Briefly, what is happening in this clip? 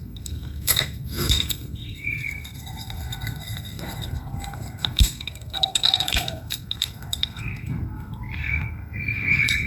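Handling of a small metal C-clamp: scattered clicks, scrapes and knocks, with a few sharper knocks spread through.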